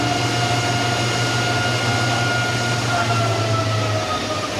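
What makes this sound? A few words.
cordless drill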